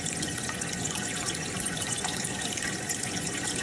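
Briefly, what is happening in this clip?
Steady running and dripping water in a fish tank.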